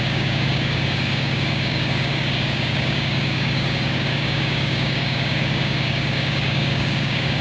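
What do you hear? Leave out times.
CP 1900-class diesel-electric locomotive's engine running steadily on test after heavy maintenance.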